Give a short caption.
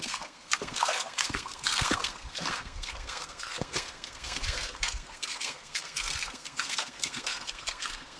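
Water trickling and splashing.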